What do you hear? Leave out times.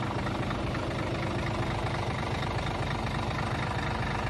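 Scania R500's 13-litre inline-six diesel idling steadily, heard close up in the open engine bay.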